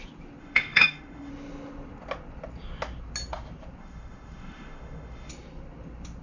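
A small metal measuring spoon clinking against a cinnamon jar as ground cinnamon is dug out. There are two sharp clinks about a second in, then scattered lighter taps and clicks.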